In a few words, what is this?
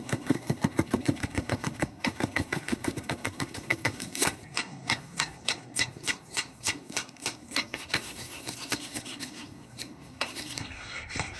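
knife chopping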